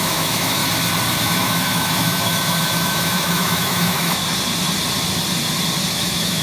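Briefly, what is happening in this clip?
A large electric band saw running steadily, belt-driven by its motor, its blade cutting lengthwise through a log.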